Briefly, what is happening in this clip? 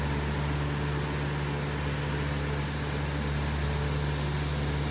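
Aircraft engine droning steadily, heard from aboard in flight.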